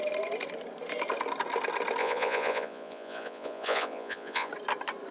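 Old Craftsman hydraulic floor jack being worked to lift the front of a snowmobile: quiet, fast, even clicking at about ten a second for two seconds, then a few separate clicks, with a faint rising creak.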